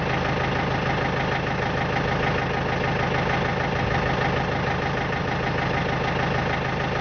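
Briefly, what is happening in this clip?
Engine running steadily at idle.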